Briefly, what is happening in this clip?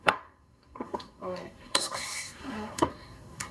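Utensils clinking and scraping against a stainless steel saucepan and a ceramic bowl as cooked noodles are served out: a series of sharp separate clinks.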